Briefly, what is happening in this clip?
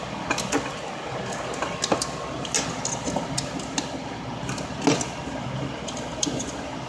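Snap-in plastic clips of an LG Ultimate 2 smartphone's back cover popping loose as a metal case opener tool pries around the edge: scattered small, sharp clicks and ticks at irregular intervals.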